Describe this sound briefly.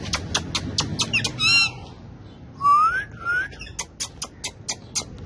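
Indian ringneck parakeets calling.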